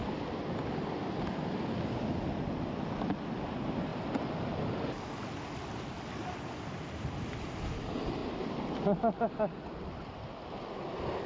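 Sea waves surging and breaking on a rocky shore, with wind buffeting the microphone. About nine and a half seconds in, four short pitched sounds come in quick succession.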